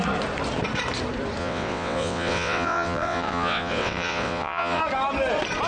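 Men's voices calling out encouragement over crowd chatter, with a few sharp knocks.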